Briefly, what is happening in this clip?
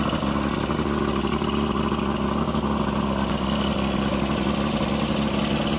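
Old Mercury 80 hp inline-four two-stroke outboard running.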